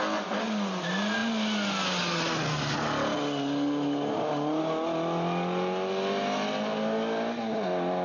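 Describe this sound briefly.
Race car engine revving hard through a cone slalom, its pitch climbing and dropping sharply with quick throttle lifts and gear changes.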